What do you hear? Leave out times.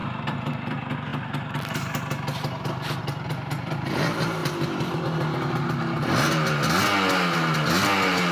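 A refitted Kawasaki KB100's two-stroke single-cylinder engine running.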